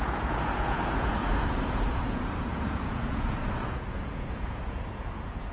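Street traffic noise: a steady hiss over a low rumble from passing vehicles, the hiss dropping off suddenly about four seconds in.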